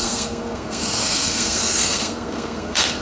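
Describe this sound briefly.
Young coconut palm leaf strips rustling and swishing against each other as they are handled for weaving ketupat.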